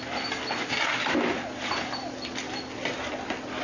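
Cardboard toy box being handled and turned over: flaps and sides tapping and scraping, with a louder cardboard scrape and rustle about a second in.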